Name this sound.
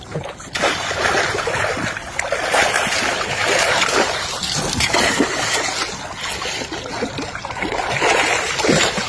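water splashing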